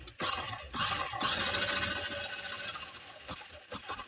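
Plastic gears and wheels of a LEGO car spinning with a whirring rattle and a few clicks, slowly dying away as they run down.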